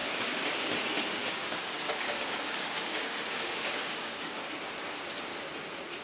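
OO scale model train running along the track, a steady running noise from its wheels and motor that fades gradually as it moves away.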